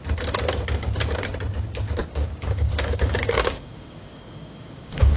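Computer keyboard typing: a quick, faint run of key clicks for nearly four seconds, then a pause and one louder click near the end.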